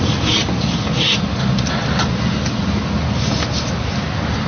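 Pencil drawing on paper: a few short scratchy strokes and paper rubs, the strongest about a second in, over a steady low hum.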